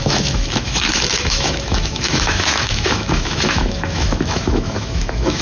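Plastic bubble wrap crinkling and crackling as hands pull and tear at taped-up packaging, in irregular rustles with a louder crackle about half a second in.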